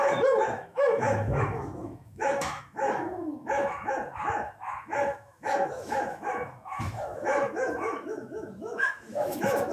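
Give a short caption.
A dog barking over and over in quick runs of short barks.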